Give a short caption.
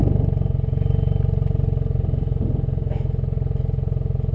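Kia Cerato Koup's stock exhaust at the tailpipe.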